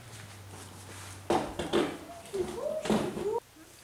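Plastic truck door trim panel being handled and moved away from the door: a few sharp knocks and scrapes, starting about one and a half seconds in.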